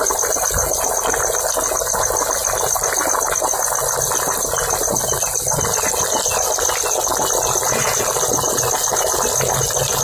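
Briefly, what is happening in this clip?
Mutton curry boiling hard in a kadhai over a wood fire: a steady bubbling with small pops. A high, steady insect trill runs through it.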